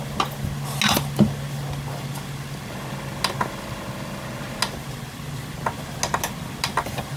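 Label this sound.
coffee maker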